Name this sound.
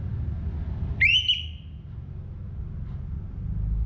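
orange-headed thrush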